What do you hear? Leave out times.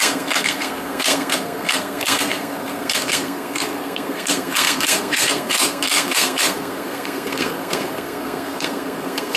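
Plastic 3x3 speed cube turned rapidly by hand.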